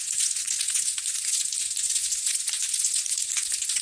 Kalk Bay Harbour, South Africa - Snapping Shrimps
Snapping Shrimps recorded using a Brodan Hydrophone to a Zoom H2n